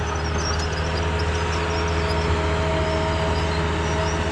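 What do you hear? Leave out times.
Diesel engine of earthmoving equipment running steadily while working.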